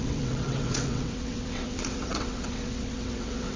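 A quiet room with a steady low hum, one faint click about half a second in and two softer ticks a little later, from fingers handling a small plastic model part.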